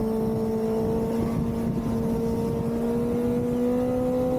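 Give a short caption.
Motorcycle engine under way.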